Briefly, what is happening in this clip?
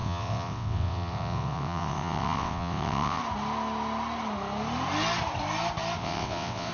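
Toyota Tundra pickup with a swapped-in 2JZ straight-six doing a burnout: the engine revs rise and fall again and again while the rear tyre spins and squeals on the pavement.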